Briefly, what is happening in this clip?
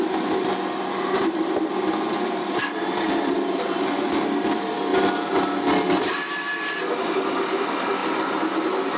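Loud industrial machinery noise in a paper-converting plant: a steady hum with frequent sharp knocks and clatters.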